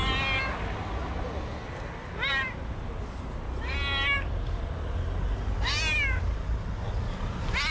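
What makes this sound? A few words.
cat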